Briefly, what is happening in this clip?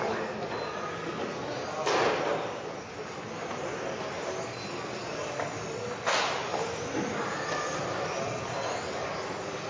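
Several electric radio-controlled touring cars racing around an indoor circuit: a steady mix of motor whine and tyre noise, with faint high whines gliding up and down as the cars speed up and slow.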